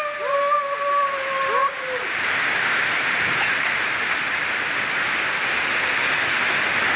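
Rafters yelling in long held shouts for about two seconds, then the steady rush of a waterfall and whitewater around the raft. Voices break in again just before the end.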